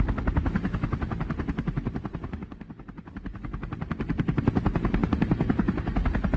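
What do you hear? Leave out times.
Helicopter in flight: steady rapid rotor chop over the engine's running noise.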